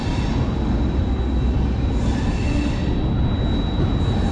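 Rajdhani Express coach rolling on the track: a steady rumble of wheels on rails, with brief faint wheel squeals about two seconds in and again near the end, as the train nears a station.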